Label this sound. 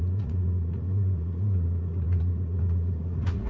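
refrigerator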